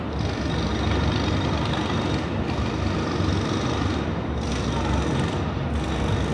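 Steady city background rumble: traffic and urban machinery noise, heaviest in the low end, with no single event standing out.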